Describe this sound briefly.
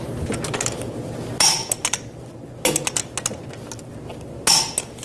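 Torque wrench on the lower strut-to-knuckle bolt, with light ticks and a dull knock.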